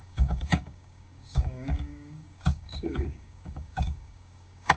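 Computer keyboard keys struck one at a time at an uneven, slow pace, each a sharp click with a dull thump, as a few words are typed.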